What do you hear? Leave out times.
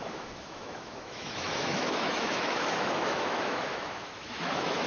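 Small waves breaking and washing up a sandy beach.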